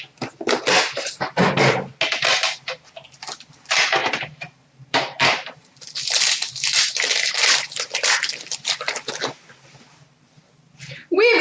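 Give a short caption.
A 2014-15 Upper Deck Premier hockey card box being torn open by hand: bursts of irregular tearing and crinkling of wrapping and cardboard.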